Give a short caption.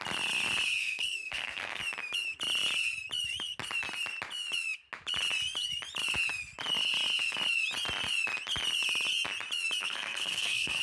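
Consumer fireworks going off on the ground, with a dense run of rapid pops and crackles that keeps up without a break. A steady, wavering high-pitched tone sounds throughout.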